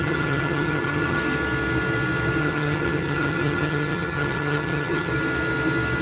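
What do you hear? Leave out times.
FLSUN QQ-S delta 3D printer running a print: a steady hum with a constant high whine from its motors and cooling fans.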